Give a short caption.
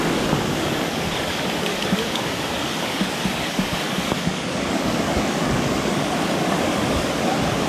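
Small waterfall cascading over rocks into a pool: a steady rush of falling water.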